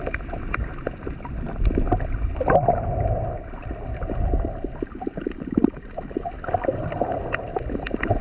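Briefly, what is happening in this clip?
Muffled underwater water noise picked up by a submerged action camera: continuous sloshing and gurgling, with scattered clicks and pops throughout.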